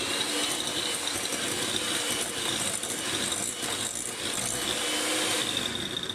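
Electric hand mixer running at speed, its beaters churning butter in a glass bowl, with a steady high motor whine. It winds down and stops near the end.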